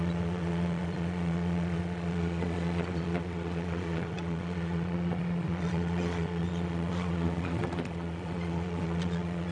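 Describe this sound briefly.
Komatsu PC400LC-6 excavator's six-cylinder diesel engine running steadily.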